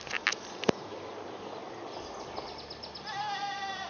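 A few sharp clicks in the first second, then about three seconds in a wavering animal call, bleat-like and about a second long, falling slightly in pitch.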